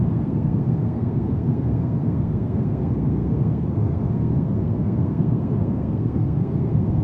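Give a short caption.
Steady rumble and rush of air and engine noise inside the cabin of a Boeing 787-9 airliner in flight.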